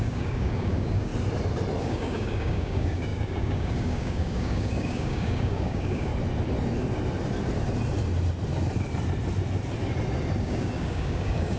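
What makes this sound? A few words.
freight train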